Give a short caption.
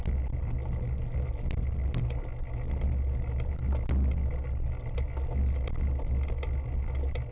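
Heavy low rumble of wind buffeting and vibration on an action camera carried by a cyclocross rider riding over bumpy grass, with frequent short knocks and rattles from the bumps.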